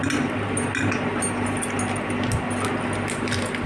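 Squares of Cadbury Dairy Milk chocolate snapped off the bar and dropped into a stainless steel bowl: a few sharp clicks in the first second, then fainter scattered ticks, over a low steady hum.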